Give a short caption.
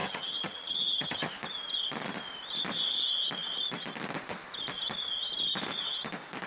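Aerial fireworks finale: many sharp bangs and crackles in rapid succession, with high wavering whistles running through most of it.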